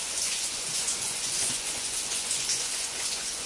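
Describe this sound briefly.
Steady rain falling, with scattered sharper drops ticking through it.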